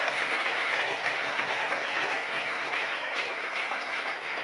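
Congregation applauding in response to a call to praise God, many hands clapping at once, the clapping dying away near the end.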